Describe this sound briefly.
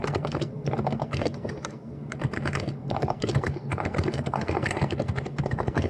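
Continuous fast typing on a Niz Plum Micro84 keyboard with stock 35 g Niz electro-capacitive (Topre-like) switches: an unbroken run of keystrokes at an even pace.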